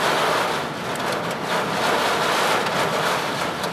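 Heavy wind-driven rain and wind hitting a moving vehicle, heard from inside the cabin: a steady, loud rushing with a few sharp ticks.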